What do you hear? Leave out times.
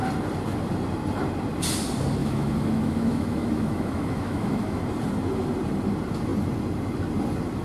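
Freight train of Herzog ballast hopper cars rolling past on steel wheels, a steady rumble of wheels on rail.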